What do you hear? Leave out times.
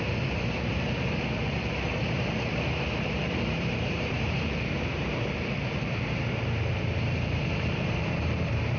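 On-board sound of a side-by-side off-road vehicle driving steadily along a gravel track: a continuous engine drone mixed with tyre and wind noise.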